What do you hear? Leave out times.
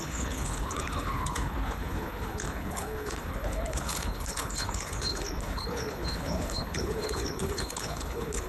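A Keeshond puppy chewing a crispy chicken foot, with scattered sharp crunches of bone. Birds chirp and twitter in the background, with rows of short high notes repeated several times.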